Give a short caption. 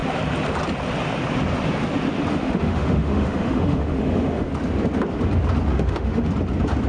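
Water rushing along a log flume's trough under a riding log, with wind buffeting the microphone.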